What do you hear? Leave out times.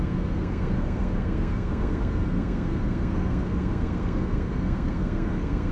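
Steady, unchanging low drone of a ship's running machinery.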